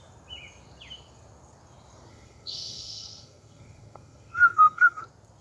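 Four short, loud whistled notes in quick succession about four and a half seconds in, with faint small-bird chirps earlier and a brief hiss about two and a half seconds in.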